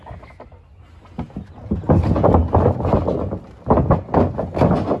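A quick run of thumps and slaps from wrestlers' feet and bodies striking and moving on a backyard wrestling ring's mat, starting about two seconds in.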